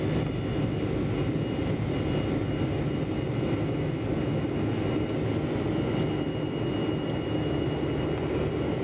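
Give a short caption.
Boeing 737-400 cabin noise in climb: the CFM56-3 turbofans running steadily at climb power, a constant rush of engine and air noise heard from inside the cabin, with a few steady tones running through it.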